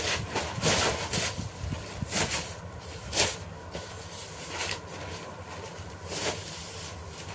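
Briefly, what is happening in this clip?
Paper sheets rustling and being creased as they are folded by hand, in short irregular swishes over a low steady hum.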